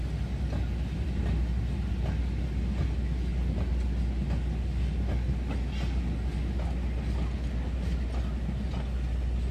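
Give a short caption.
Heritage diesel train running: a steady deep engine rumble mixed with wheel-and-rail noise and scattered clicks.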